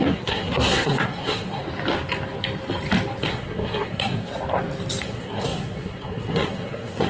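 Close-up chewing of a mouthful of chicken biryani, with soft scattered mouth clicks and smacks.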